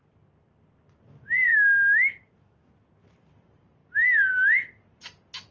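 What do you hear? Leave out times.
Rose-ringed (ringneck) parakeets calling: loud, shrill whistled calls that dip and rise in pitch.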